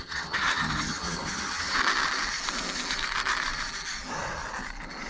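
Fishing reel ratcheting in a fast run of clicks, easing off about four seconds in, the line under load from a shark that has taken the hooked barramundi.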